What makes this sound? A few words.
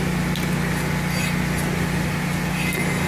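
mug handling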